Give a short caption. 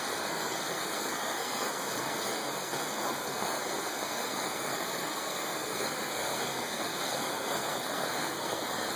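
Mountain stream rushing over boulders and small cascades: a steady, even rush of water with no breaks.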